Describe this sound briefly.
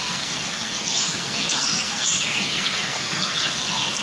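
Outdoor ambience full of small birds chirping and calling, many short high calls overlapping at an irregular pace.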